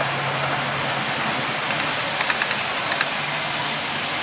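Model trains running on the layout track: a steady rushing rumble of wheels on rail with a low electric-motor hum that drops away about a second in and returns near the end, and a few light clicks in the middle.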